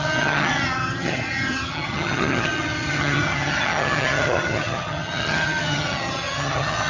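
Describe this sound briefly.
Synergy N5C nitro RC helicopter flying 3D aerobatics: its glow engine and rotor whine, rising and falling in pitch over and over with the manoeuvres.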